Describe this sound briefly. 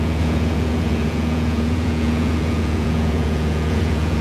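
Piston engine and propeller of a single-engine light aircraft running steadily in flight, a constant drone heard inside the cockpit.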